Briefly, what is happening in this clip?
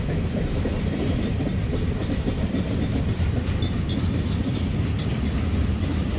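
Freight cars of a BNSF mixed freight train, open and covered hoppers, rolling past close by: a loud, steady rumble of steel wheels on the rails that does not let up.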